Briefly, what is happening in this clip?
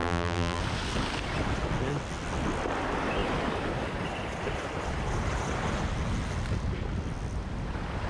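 Wind buffeting the microphone over sea waves.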